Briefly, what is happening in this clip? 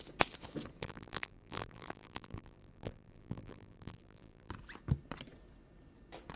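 Trading cards and thin plastic card sleeves being handled: irregular crinkling, rustling and light clicks and taps as cards are pulled from the pack, slid and set down.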